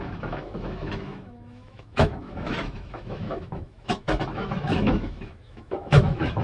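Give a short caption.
Long-handled metal scoop scraping and knocking against a large pan of hot sugar syrup as the syrup is ladled out.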